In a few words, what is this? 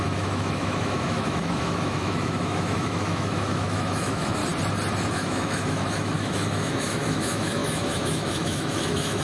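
scrub brush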